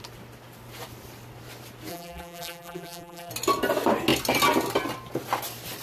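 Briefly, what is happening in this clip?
Aerosol spray-paint cans clinking and knocking against one another as they are picked out of a tightly packed group. A few faint taps come first.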